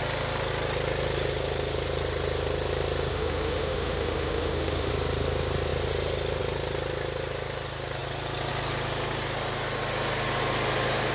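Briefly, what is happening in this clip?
2012 John Deere Z916B zero-turn mower's engine idling steadily.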